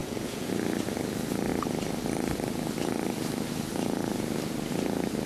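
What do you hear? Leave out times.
Kitten purring steadily and close up, a continuous rapid rumble.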